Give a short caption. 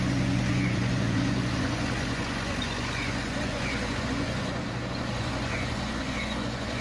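Small tractor's diesel engine running steadily while it pulls a rotary tiller through the soil.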